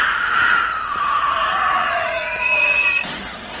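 A long, high scream, held for about three seconds with its pitch sinking slowly, then cutting off.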